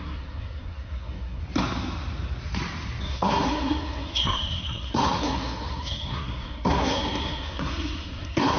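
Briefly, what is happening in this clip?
Tennis rally on an indoor hard court.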